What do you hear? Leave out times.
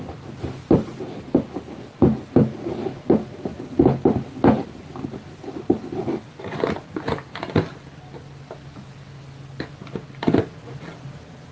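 A hand squeezing and kneading soft, sticky biscuit dough into flour in a bowl: irregular wet slaps and squelches, thickest through the first two-thirds and trailing off.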